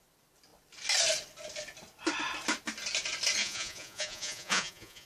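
Tableware clinking and clattering as a cup and utensils are handled on a tray of dishes: one sharp ringing clink about half a second in, then a run of clinks and scrapes, fading to a few soft knocks near the end.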